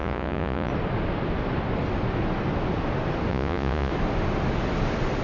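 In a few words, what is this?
background noise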